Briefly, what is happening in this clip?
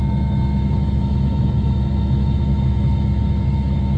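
Mi-8 helicopter in flight, heard on board: the loud steady drone of its twin turboshaft engines and main rotor, with several steady whining tones above the rumble.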